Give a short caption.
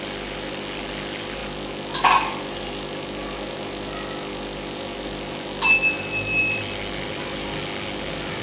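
Steady hum of a CO2 fractional laser unit.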